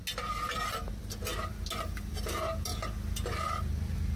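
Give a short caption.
Metal spoon stirring and scraping in an aluminium pressure cooker, with irregular clinks against the pot wall, some ringing briefly, while oil with whole spices sizzles as they are tempered. A low steady hum runs underneath.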